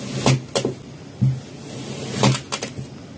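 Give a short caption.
A knife blade slicing down through a slab of kinetic sand, one cut at a time.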